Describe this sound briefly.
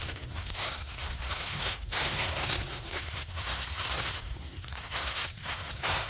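Dry straw and black plastic mulch film rustling and crinkling as they are handled by hand, in an irregular, continuous run of scratchy noise.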